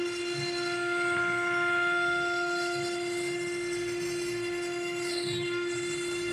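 CNC router spindle running at a steady high speed, a constant whine, as its bit cuts grooves into a board, with the hiss of the cutting underneath.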